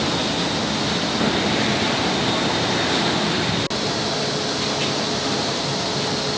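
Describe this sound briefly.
Water pouring from a row of nozzles and splashing into a tofu cooling tank: a steady rush of falling water.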